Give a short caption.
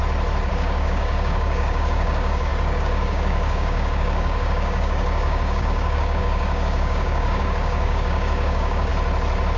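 Scattered clicks and knocks over a faint low hum.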